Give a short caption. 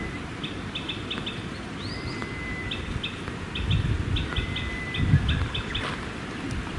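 Wild birds calling.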